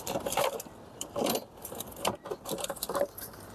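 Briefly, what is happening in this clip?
Irregular plastic clicks and knocks, with a short scraping rub late on, as the SAM unit's plastic box and its wiring plugs are pushed and fitted back into their housing.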